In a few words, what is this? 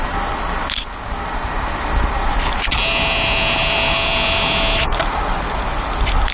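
zoom motor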